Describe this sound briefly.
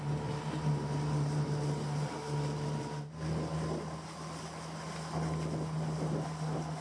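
Outboard motor driving an inflatable dinghy at speed, running at a steady pitch, with water rushing past the hull and wind on the microphone.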